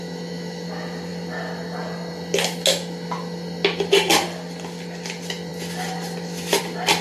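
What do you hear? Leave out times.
Spoon clinking and tapping against a stainless steel mixing bowl while cocoa powder is added to flour: a single click early on.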